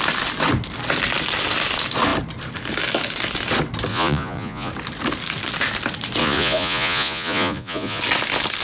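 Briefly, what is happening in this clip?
Thick white slime squeezed and kneaded by hand, giving a dense crackling and popping full of tiny clicks.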